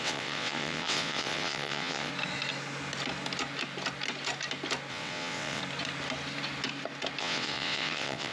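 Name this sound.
transmission parts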